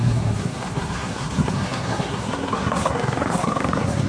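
Street traffic: cars passing on the road, with a low engine hum at the start and another rising near the end, and tyre noise between.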